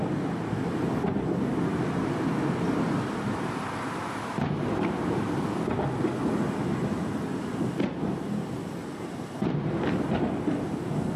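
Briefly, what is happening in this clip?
Aerial firework shells bursting over the sea in quick succession, many booms and crackles overlapping. A continuous rumble carries between them as the bangs echo off the hills around the bay.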